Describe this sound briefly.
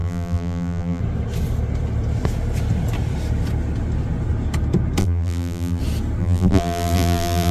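Hyundai Grandeur Hybrid heard from inside the cabin: a steady low rumble with a few scattered clicks.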